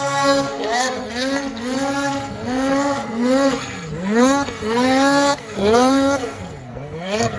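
A snowmobile engine revving up and down over and over, about once a second, as the sled climbs a steep snow slope, loses momentum and comes to a stop.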